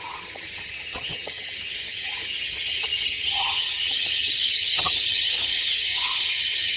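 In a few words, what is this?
insects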